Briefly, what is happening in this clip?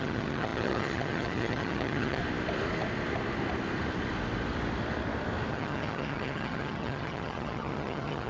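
Steady outdoor background noise on a building site, like distant road traffic.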